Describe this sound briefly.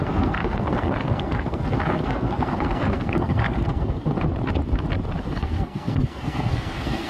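Moving passenger train heard from outside the coach: wind buffeting the microphone over the steady rumble and clatter of the wheels on the rails.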